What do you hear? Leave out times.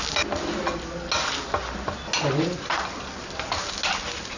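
Porottas frying on a flat iron griddle: a steady sizzle with irregular sharp taps and scrapes of a metal spatula on the griddle as the breads are turned and pressed.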